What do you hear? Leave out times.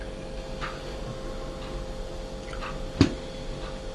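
Hands handling slices of green mango in a porcelain bowl and a ceramic sauce cup: light scattered clicks and taps of fingers and fruit against the china.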